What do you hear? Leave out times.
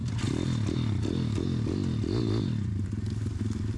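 Pit bike's small single-cylinder four-stroke engine running at low, steady revs, with a few short rises in revs. Occasional knocks come over the engine.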